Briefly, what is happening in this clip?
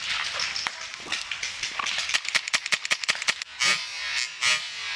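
Paintball markers firing.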